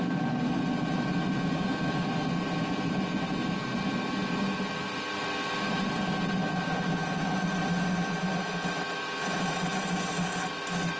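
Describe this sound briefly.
Warco mini lathe running steadily, its motor and spindle gearing giving a constant hum with a high whine.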